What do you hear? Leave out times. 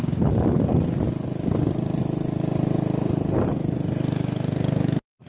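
A vehicle engine running steadily.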